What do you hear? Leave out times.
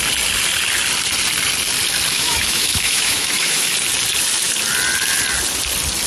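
Water from a garden hose spraying steadily onto a wet ostrich and pattering and splashing off its feathers onto the wet grass.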